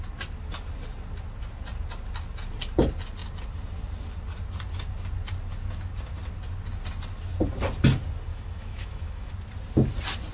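Resin brush dabbing and working wet chopped strand mat onto a hand-held fiberglass foothold mold: light, irregular ticks and taps, with a few louder knocks, over a steady low hum.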